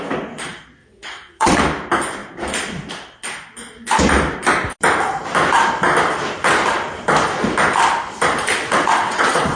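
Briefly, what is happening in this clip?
Table tennis ball clicking quickly and repeatedly off the paddles and the table in serves and rallies.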